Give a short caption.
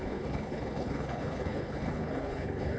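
Hydraulic motor of a tilting hoof-trimming chute running steadily as the chute tips a cow onto her side.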